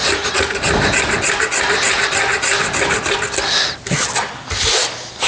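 Hand tool skiving and shaving a leather ground seat over the saddle tree's cantle, in quick repeated scraping strokes.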